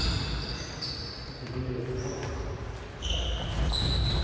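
Hall sounds with a few brief high squeaks, then near the end one sharp smack of a volleyball being struck, as on a serve.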